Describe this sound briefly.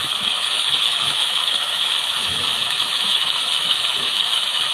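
A metal spoon clicking and scraping against a clay pot as fried potatoes are stirred into chicken curry, over a steady sizzle.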